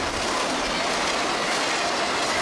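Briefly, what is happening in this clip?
Long CSX freight train rolling past loud and steady, its car wheels clattering over the rail joints.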